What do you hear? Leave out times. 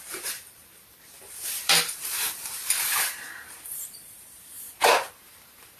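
A person breathing hard through running-gaiter fabric held against the mouth, in repeated noisy breaths, with the fabric rustling and a few sharp clicks. The breaths test whether air passes through the fabric.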